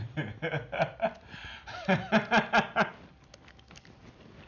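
A man laughing hard, a run of loud rhythmic 'ha-ha' pulses that is strongest about two to three seconds in and then dies away.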